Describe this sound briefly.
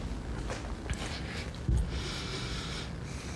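Handling noise from a handheld phone: scattered soft knocks and clicks with a brief rustle, heard against faint room hiss.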